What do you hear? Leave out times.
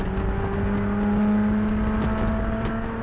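Race car engine at speed, heard onboard, its pitch repeatedly climbing under acceleration and dropping on lifts and downshifts, over heavy wind and road rumble.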